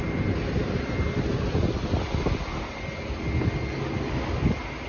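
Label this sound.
outboard motor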